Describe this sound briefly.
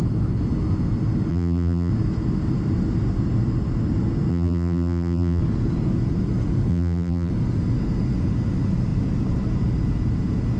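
Boeing 767-300ER cabin noise on descent: a steady drone of engines and airflow heard at a window seat over the wing.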